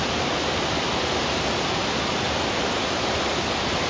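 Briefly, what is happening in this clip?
Flash flood of muddy water rushing steadily down a rocky wadi, a constant, even rush of water over stones.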